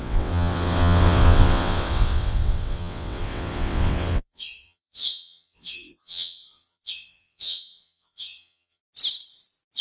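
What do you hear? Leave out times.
Small waves washing up and draining back over a sandy beach, swelling and easing.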